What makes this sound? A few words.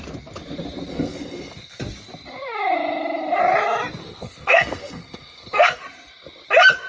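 dog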